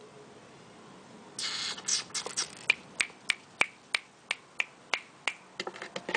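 A short rattle about one and a half seconds in, then a run of sharp, evenly spaced clicks, about three a second, from a Persian kitten working at something on the carpet beside its toys.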